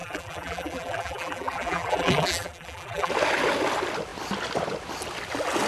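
Sea waves washing and splashing against a rocky shore, swelling and falling back several times. Two sharp knocks close together about two seconds in are the loudest sounds.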